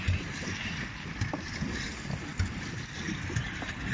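Wind rumbling on the microphone aboard a small plastic pedal boat on a lake, with a few dull thumps, the strongest just after the start and again a little past halfway.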